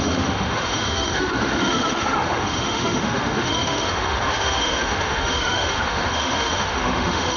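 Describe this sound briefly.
Freight wagons rumbling past on the rails while the level crossing's old mechanical bells ring in repeated bursts.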